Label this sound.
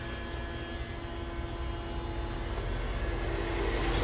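hair clipper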